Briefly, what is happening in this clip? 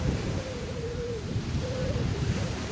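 Strong wind buffeting the camera microphone: a loud, continuous low rumble.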